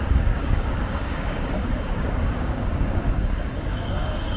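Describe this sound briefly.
Steady city traffic noise from cars and scooters in a busy square, mixed with indistinct voices of people talking.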